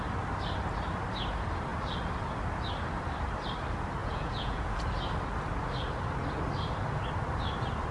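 A small bird chirping over and over, short high chirps about every two-thirds of a second, over a steady low outdoor rumble.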